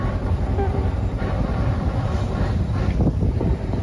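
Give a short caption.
Pre-1905 veteran car driving along: a steady low rumble of engine and road noise, with wind buffeting the microphone.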